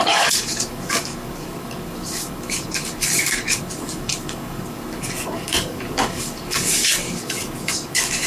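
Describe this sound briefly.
Hands handling trading cards and clear plastic card holders: scattered light clicks and taps with brief rustles and scrapes of plastic.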